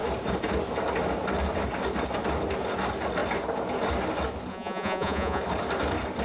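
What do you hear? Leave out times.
Whirlpool Duet WFW97HEDC front-loader's direct-drive drum tumbling a load of wet towels in the main wash: irregular knocks and splashing of the towels falling through the water over a steady motor hum.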